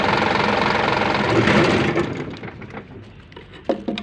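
Toyota 4-ton forklift engine running with a fast, even mechanical rhythm, then dying away about two seconds in as it is switched off. Two sharp clicks near the end.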